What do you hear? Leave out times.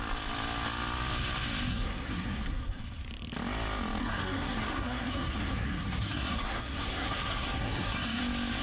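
Yamaha 450 four-stroke dirt bike engine being ridden hard, its pitch rising and falling again and again with throttle and gear changes, with a few brief drops where the throttle is chopped.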